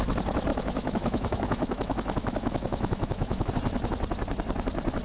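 An engine running with a fast, even pulsing beat, holding steady throughout.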